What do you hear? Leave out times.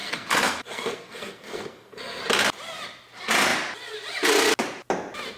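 Plastic push pins and screws being fitted into a plastic front wheel liner: a series of separate sharp clicks, snaps and plastic rustles.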